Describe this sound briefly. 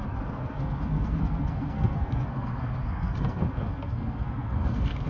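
Canoe on a small wheeled trolley being towed over an asphalt path: a steady rolling rumble from the trolley wheels, with scattered knocks and rattles as the hull and cart jolt. A few faint bird chirps sound over it.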